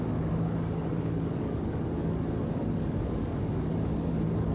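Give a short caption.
Cement plant machinery running: a steady industrial roar with a low hum.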